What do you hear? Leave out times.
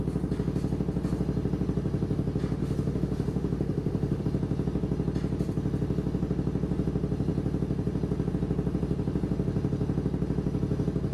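Customised Yamaha Majesty 4D9 big scooter's engine idling steadily, with a few faint clicks.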